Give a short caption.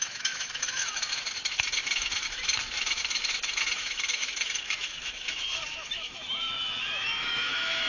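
Wooden roller coaster train running along its track.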